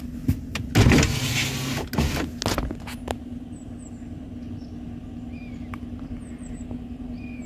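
Steady low hum of a parked vehicle's engine idling, with several sharp clicks and a loud rushing noise lasting about a second, starting about a second in. Faint bird chirps follow in the second half.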